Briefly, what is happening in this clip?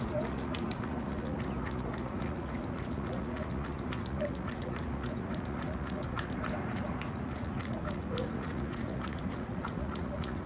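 Opossum eating yogurt: a continuous run of small wet clicks and smacks from licking and chewing, with a few louder slurps.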